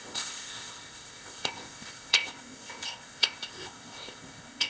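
Carrots frying in oil in a plov pot with a steady sizzle. A metal skimmer stirs them and clacks sharply against the pot about six times.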